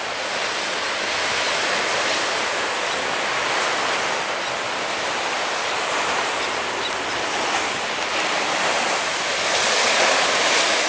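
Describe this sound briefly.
Surf washing onto the beach, swelling and fading slowly, with wind on the microphone.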